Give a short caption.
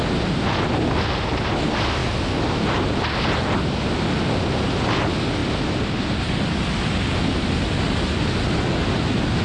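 Steady wind rushing over the microphone of a camera on a moving motorcycle, mixed with road noise.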